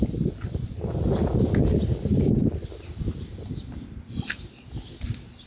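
Rural outdoor ambience: low rumbling and handling noise for the first couple of seconds, then quieter, with a few faint bird chirps.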